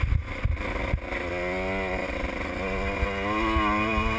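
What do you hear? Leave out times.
Kawasaki KX125 two-stroke motocross engine ridden hard, its pitch climbing and dropping back several times as the throttle opens and shuts, with wind rumble and knocks on the on-bike microphone.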